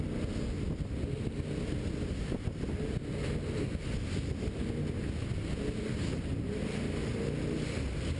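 River boat's engine running hard at speed, with rushing water, spray against the hull and wind noise on a camera mounted outside the cabin.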